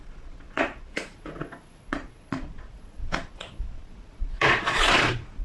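Packaging of false eyelashes being opened and handled: a string of small, sharp plastic clicks and taps, then a short, louder rustle about four and a half seconds in.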